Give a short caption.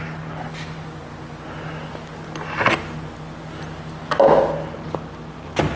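Bench work on a wooden centerboard: a few sharp knocks and clatters of tools and wood set down and handled.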